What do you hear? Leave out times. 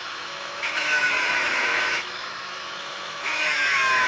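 Angle grinder cutting into the steel inner race of an old wheel bearing left on the hub.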